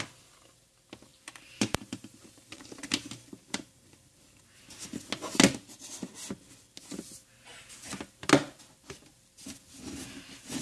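Plastic storage bins and dog toys being handled at close range: irregular taps, knocks and rustles, with a few sharper knocks spread through.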